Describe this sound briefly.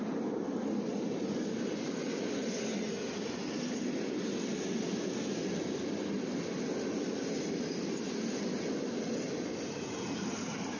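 Freight train of open-top gondola wagons rolling past close by: a continuous loud rumble of steel wheels on the rails.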